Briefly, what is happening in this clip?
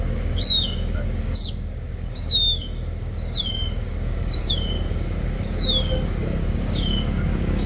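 A vehicle engine idling steadily.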